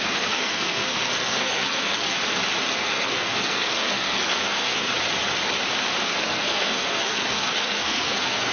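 Small waterfall splashing steadily into a pool, an even rushing of water.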